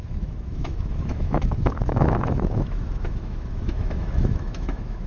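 Wind buffeting the microphone on a moving EMD GP9 diesel locomotive, over a low rumble of the running train, with a few scattered clicks. The sound fades away near the end.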